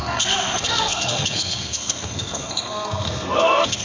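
Live basketball game sounds on a hardwood court: the ball dribbling, short sneaker squeaks, and players calling out, with one loud shout near the end.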